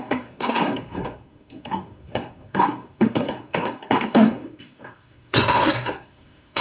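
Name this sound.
spoon and pan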